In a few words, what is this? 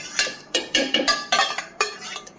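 steel bowl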